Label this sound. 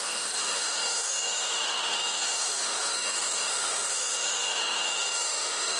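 belt sander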